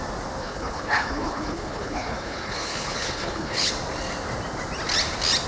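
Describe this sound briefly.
Small birds chirping in quick runs of short, high notes that come and go.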